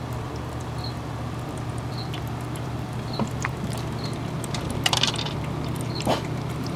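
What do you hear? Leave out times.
A cat eating dry kibble from a plastic feeder bowl.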